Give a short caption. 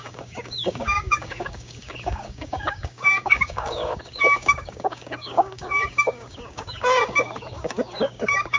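A flock of chickens clucking at feeding time, many short calls overlapping throughout, with a few sharp knocks among them.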